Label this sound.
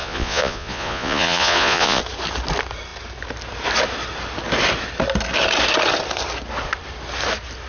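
scoop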